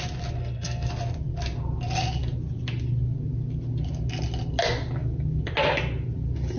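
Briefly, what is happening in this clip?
Supplement bottles being handled.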